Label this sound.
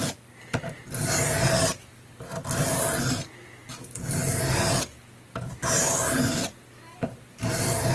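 knife sharpening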